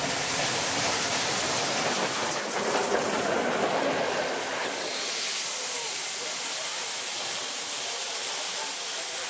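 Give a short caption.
MÁV Class 424 steam locomotive running with a low rumble.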